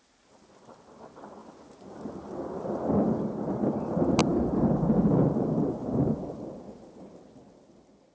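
Rolling rumble of thunder that swells over a few seconds and dies away, with one brief sharp tick at its peak.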